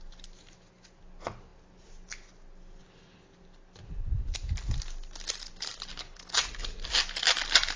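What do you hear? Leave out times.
A trading card pack wrapper being torn open and crinkled by hand.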